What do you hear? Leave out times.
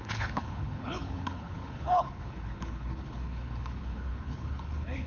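Outdoor handball court ambience.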